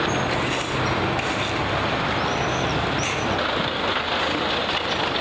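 Dump truck engine running steadily at idle.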